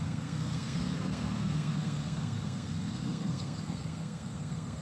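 Low, steady rumble of distant road traffic, swelling slightly about a half to two and a half seconds in, with a faint hiss above it.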